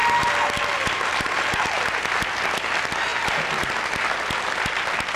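A large audience clapping steadily, with a few cheers from voices at the start.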